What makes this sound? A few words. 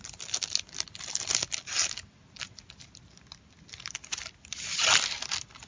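plastic bag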